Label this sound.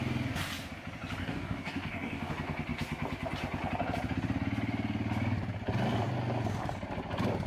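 ATV engine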